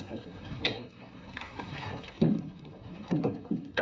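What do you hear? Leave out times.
Irregular knocks, clunks and rustling of gear being handled in a small boat, over a low steady background rumble, with a few louder knocks scattered through.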